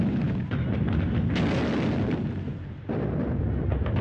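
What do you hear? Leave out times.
Battle sound of artillery explosions and gunfire.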